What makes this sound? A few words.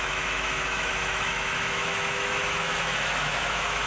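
dump truck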